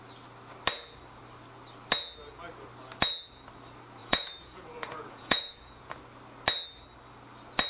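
A sledgehammer strikes a round top tool held with tongs on a hot steel swage block, sinking a depression into the block. There are seven even blows, about one a second, each with a short high metallic ring.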